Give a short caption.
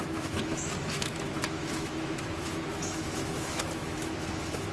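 Handling of a sheet of EZ-Cool foam-core foil insulation: scattered small clicks and rustles over a steady low hum.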